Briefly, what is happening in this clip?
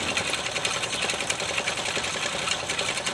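Home-built wood lathe running at its slow speed, its electric motor driving the spinning square beam through wooden pulleys in bicycle rims.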